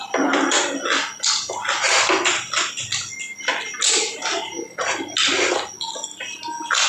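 Close-miked eating sounds: a person chewing a mouthful of roti and chicken curry, with fingers tearing more roti on the plate. Irregular short crackly sounds, a couple a second.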